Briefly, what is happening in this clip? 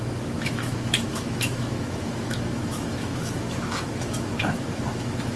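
Close-miked chewing of french fries.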